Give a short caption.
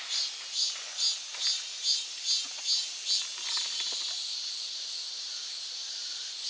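Steady high-pitched buzzing of summer insects in a mountain forest.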